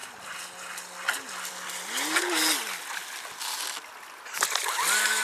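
3D-printed RC jet boat's motor whining steadily across the water. Its pitch rises and falls back about two seconds in as the throttle is opened and eased, and climbs again near the end, over wind and lapping water.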